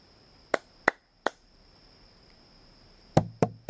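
Six short, sharp clicks: three about a second in, then three more in quick succession near the end.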